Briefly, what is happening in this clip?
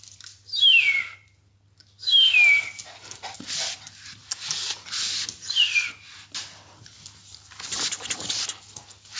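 Lhasa Apso whimpering: three short, high whines, each falling in pitch, with short bursts of noise between them.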